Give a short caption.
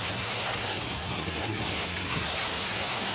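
Heavy tropical squall: a steady, loud rush of downpour with gusting wind buffeting the microphone.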